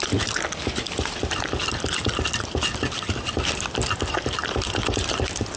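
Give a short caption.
A dog eating soft food from a stainless steel tray.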